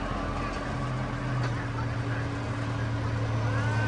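Miniature park train running along its track: a steady engine hum over the rushing noise of the ride. A stronger low hum comes in about a second in and drops away near the end.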